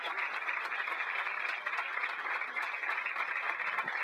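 Crowd applauding steadily, a dense even clapping.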